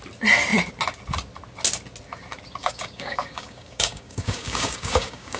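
A cardboard shipping box being handled and lifted, giving scattered light knocks and scrapes at irregular intervals.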